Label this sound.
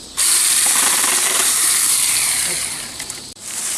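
chainsaw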